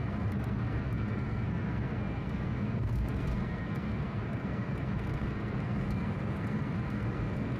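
Engine and road noise heard inside a moving vehicle's cabin: a steady low rumble.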